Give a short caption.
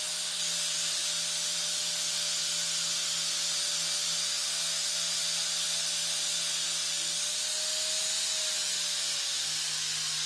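Angle grinder with a red abrasive disc running steadily against an aluminium camera housing, a steady motor whine that wavers slightly in pitch over the hiss of the disc rubbing the metal.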